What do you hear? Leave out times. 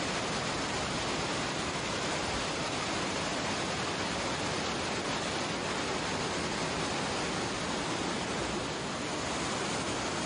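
Steady rush of white water from a large cascading waterfall pouring over rock ledges.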